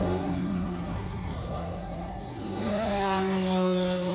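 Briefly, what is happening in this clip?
Propeller-driven model aircraft engine running in flight.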